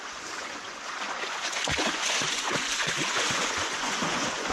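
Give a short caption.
A dog bounding and splashing through a fast-flowing, shallow river over the steady rush of the water.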